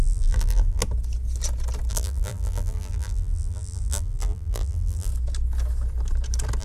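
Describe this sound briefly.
Phillips screwdriver removing small screws from a laptop's plastic bottom cover: irregular light clicks, ticks and scrapes of the bit working in the screw heads, over a steady low hum.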